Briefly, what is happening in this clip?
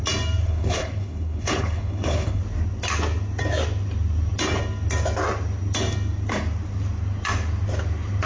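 A spatula stirring sausages in a wok-style frying pan, knocking and scraping against the pan about a dozen times, some knocks ringing.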